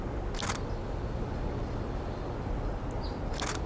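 Camera shutter clicking twice, about three seconds apart, each release a quick double click, over a faint steady background.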